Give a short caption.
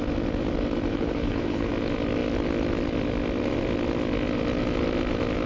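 Honda XRE 300's single-cylinder engine running steadily at highway cruising speed, heard from the handlebars with wind rushing over the microphone.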